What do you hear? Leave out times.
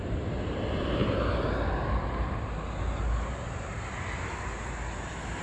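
A passing vehicle.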